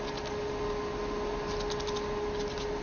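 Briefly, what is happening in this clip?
Sandpaper rubbed in short, quick strokes over the edges of a small laser-cut plywood part, coming in several brief bursts of faint scratching. A faint steady hum sits under it.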